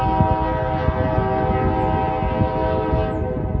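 Diesel locomotive air horn sounding one long steady blast of about four seconds, over the low rumble of the train.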